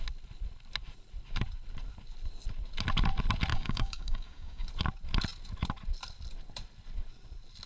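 Knocks and clatter of a mountain bike on a rough dirt trail, with a quick run of loud knocks and rattles about three seconds in.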